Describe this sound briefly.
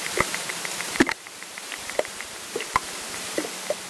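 Underwater hydrophone recording: a steady hiss with rapid, evenly spaced trains of clicks and scattered louder pops. The recordist takes the clicks for echolocation from an unknown animal in the lake.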